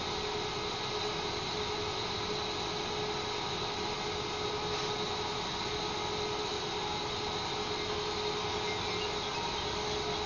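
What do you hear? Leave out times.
Tram heard from on board: steady running noise with a constant whine.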